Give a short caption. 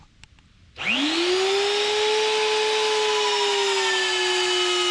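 A VEVOR magnetic drill's electric motor, after a few light clicks from handling, spins up to a steady high whine.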